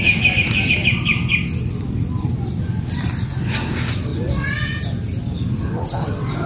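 Small birds singing: a quick trill of rapidly repeated high notes in the first couple of seconds, then scattered thin chirps, over a steady low rumble.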